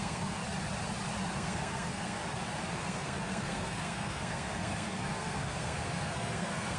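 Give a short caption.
Waterfall and white-water rapids rushing steadily, a deep, even noise with no breaks.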